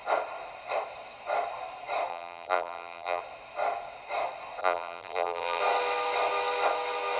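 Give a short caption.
The onboard sound system of an MTH Southern Crescent Limited PS-4 4-6-2 model steam locomotive playing steam exhaust chuffs that speed up steadily.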